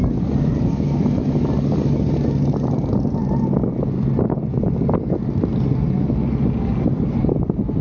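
Vehicle engine running with a steady low hum, mixed with tyre and road rumble and wind on the microphone while driving slowly, with a few light knocks.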